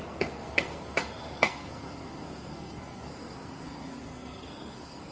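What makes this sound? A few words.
clicking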